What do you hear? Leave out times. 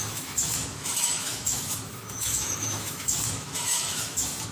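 Wolfberry counting and bagging machine running.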